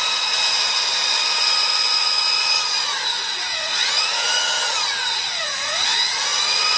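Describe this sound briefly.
Drill motor whining steadily as it spins a foam polishing cone against a metal exhaust tip, polishing the outside of the tip.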